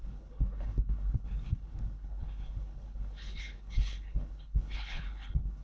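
Hands massaging a person's head: about a dozen dull, irregular low thumps, with two short hissing rustles in the middle.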